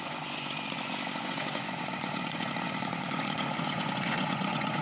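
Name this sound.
model airplane engine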